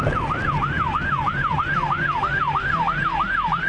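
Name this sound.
ambulance siren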